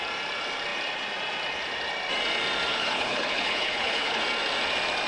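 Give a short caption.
Diesel truck engine sound idling from the model fire trucks' sound modules, with hall crowd noise behind it.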